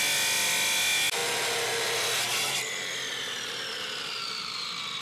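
DeWalt abrasive chop saw cutting through steel tube, with a loud grinding screech that ends about two and a half seconds in. The motor then winds down with a slowly falling whine.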